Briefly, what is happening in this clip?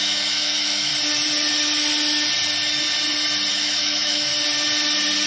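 CNC router carving MDF: the air-cooled spindle runs steadily with a whine of several held tones over a cutting hiss.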